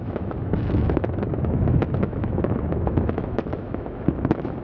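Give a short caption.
Many fireworks and firecrackers going off at once, a dense, unbroken crackle of bangs and pops with no pause.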